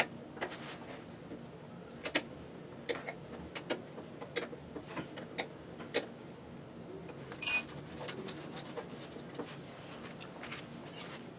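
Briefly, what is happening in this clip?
Light, irregular metallic clicks and clinks of steel wrenches and small bolts being worked on a clutch motor's steel pedal lever, over a faint low hum.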